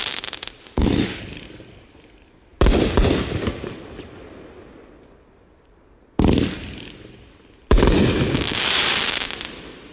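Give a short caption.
Cat Memes 500-gram firework cake firing its last shots.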